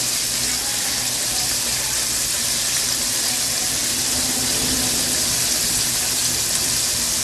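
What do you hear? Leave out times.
Flour-dredged chicken tenders shallow-frying in hot oil in a heavy pot, giving a steady sizzle.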